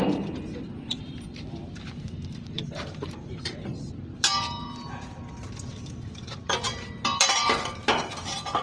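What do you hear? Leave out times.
Scattered metal clinks and knocks of hand tools and parts during work on a generator set's radiator, some ringing briefly, over a steady low background noise.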